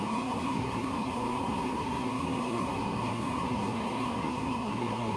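A steady motor hum at a constant pitch, unchanging throughout.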